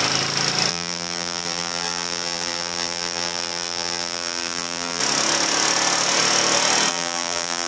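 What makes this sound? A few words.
generator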